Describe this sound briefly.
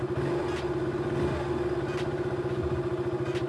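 KTM Duke 200's single-cylinder engine idling steadily.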